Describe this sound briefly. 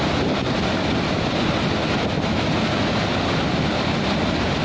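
Debris-laden floodwater pouring over an open dam spillway flap gate: a steady, loud rush of churning water.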